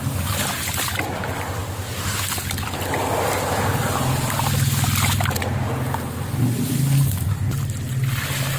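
Water sloshing and churning in a plastic basin as hands swirl and stir it, a steady low swishing with a few small splashes. Near the end water streams off a concrete disc lifted out of it.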